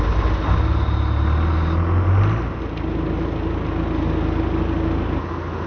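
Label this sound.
backhoe engine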